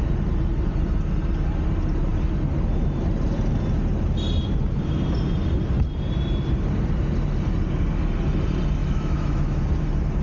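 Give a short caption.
Steady rumble of a car driving on a city road, heard from inside the cabin.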